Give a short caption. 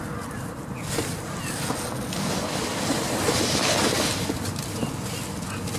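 Goat kids moving about a straw-covered pen, their small hooves tapping and scuffing on straw and wooden boards in short irregular clicks.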